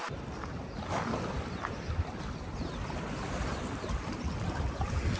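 Steady summer rain falling, an even hiss with a few louder drops ticking out of it.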